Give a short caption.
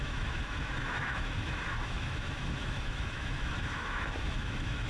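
Yamaha FZ-07's parallel-twin engine running at a steady cruising speed, mixed with wind rushing over the microphone.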